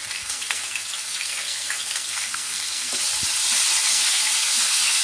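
Chopped garlic and cumin seeds sizzling and crackling in hot oil in a non-stick kadai as they are stirred with a spatula. The sizzle grows louder over the first few seconds.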